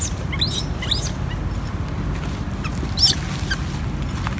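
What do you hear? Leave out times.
Baby long-tailed macaque giving about six short, high-pitched squeaks, spaced irregularly, some sliding up in pitch and some down.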